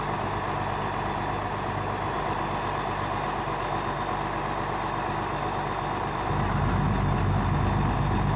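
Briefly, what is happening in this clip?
1996 RoGator self-propelled sprayer's diesel engine running steadily at idle while its hydraulic spray booms unfold.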